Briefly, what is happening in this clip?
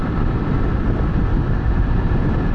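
Honda Titan 125's air-cooled single-cylinder four-stroke engine running steadily while the motorcycle cruises at road speed, mixed with heavy wind rush over the microphone.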